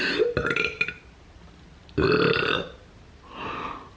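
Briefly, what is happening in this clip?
A woman burping.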